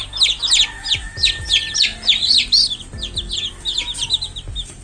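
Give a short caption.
A box of newly hatched chicks peeping, many short, high cheeps overlapping without pause.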